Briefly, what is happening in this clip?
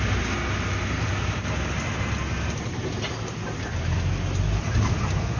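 Mitsubishi Fuso 6x4 dump truck heard from inside its cab while driving: a steady low rumble of engine and road noise, with a few light knocks.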